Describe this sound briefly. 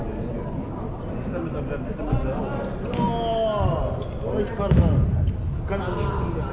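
Futsal ball being kicked and bouncing on a sports-hall court, the hits echoing in the hall, over spectators' chatter.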